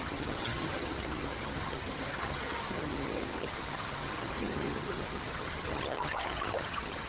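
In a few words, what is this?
ambience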